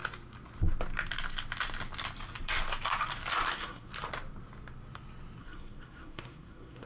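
A trading-card pack's wrapper being torn open and crinkled by hand, with a thump about half a second in; the crinkling is heaviest in the middle and dies away about four seconds in.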